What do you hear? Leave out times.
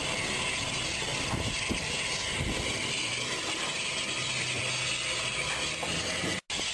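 Unrebuilt Bulleid Battle of Britain class 4-6-2 steam locomotive.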